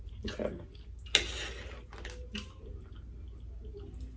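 A fork clicking and scraping against a plate as food is picked up and handled: a few light clicks, with a sharper one about one and a half seconds in.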